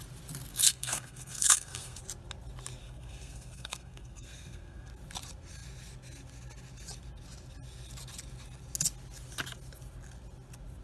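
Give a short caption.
Paper coin-roll wrapper being crinkled and torn open by hand.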